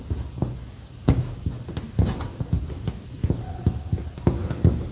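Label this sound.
thumps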